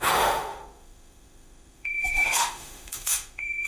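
Shot timer start beep about two seconds in, then draw clicks and the sharp click of a pistol dry-firing about a second later, and a second identical beep marking the 1.5-second par time near the end.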